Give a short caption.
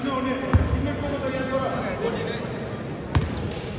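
A basketball bouncing on a wooden court as it is dribbled, with repeated sharp knocks through the whole stretch.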